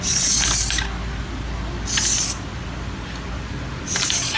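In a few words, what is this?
servo motor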